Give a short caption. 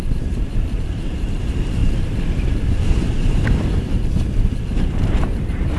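Wind from the flight buffeting the camera's microphone on a tandem paraglider: a steady, loud, low rumble.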